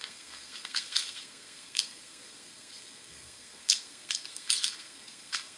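Light plastic clicks and taps from a round clear plastic tackle box as a compartment lid is worked open and small fishing snaps are picked out: a handful of separate sharp clicks, the clearest about three and a half seconds in.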